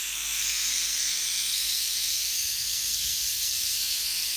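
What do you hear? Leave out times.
Nitrogen hissing steadily out of a leak on a Carrier condensing unit's scroll compressor, pressurised to find where the refrigerant escaped: the compressor is leaking.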